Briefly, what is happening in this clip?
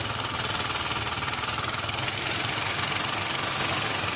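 Engine-driven rice thresher running steadily while bundles of rice stalks are fed into it.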